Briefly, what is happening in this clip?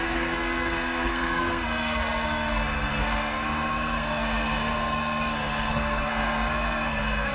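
Racing motorcycle engine heard from on board at high revs through a lap section.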